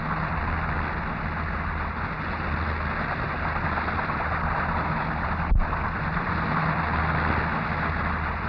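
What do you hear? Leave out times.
Fairey Rotodyne in slow, low flight with its rotor driven by tip-jets: a steady rushing roar over a low hum, heard through an old film soundtrack.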